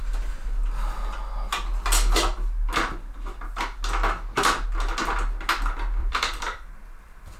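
A run of irregular clicks and rustles, over a dozen in about seven seconds, over a low rumble, then one more click near the end.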